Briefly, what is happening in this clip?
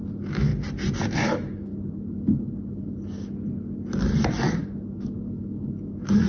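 Kitchen knife slicing through a large garden cucumber on a bamboo cutting board, each cut ending on the wood.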